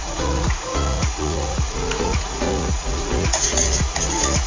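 Vegetables in a buttery curry sauce sizzling in a stainless steel saucepan. From about three and a half seconds in, a spoon stirs through the pan with louder scraping.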